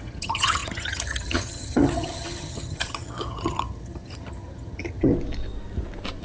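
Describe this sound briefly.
Close-miked chewing with wet mouth clicks and smacks.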